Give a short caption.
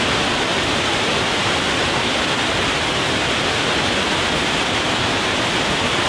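Small waterfall: water pouring over a rock ledge into a river pool, a steady, unchanging rush.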